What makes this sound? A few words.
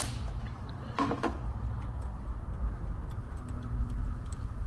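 electric ratchet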